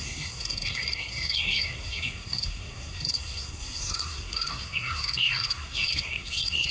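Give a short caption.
Nature ambience: insects chirping in an even, rapid pulse, with birds calling in many short chirps over a low background noise.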